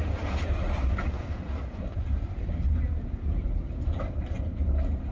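Dragon's Mouth Spring, a hot spring in a cave, giving off a low, uneven rumble as steam and water surge inside it; the rumble swells and falls every second or so.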